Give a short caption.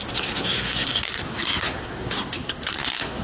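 Aerosol can of VHT flat black high-temperature exhaust paint spraying in many short hissing bursts, with a few longer passes.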